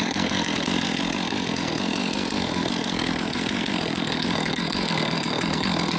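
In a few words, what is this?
chainsaw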